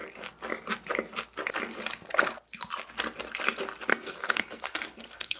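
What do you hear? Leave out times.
Close-miked mukbang eating sounds: biting into sauced fried chicken and wet chewing.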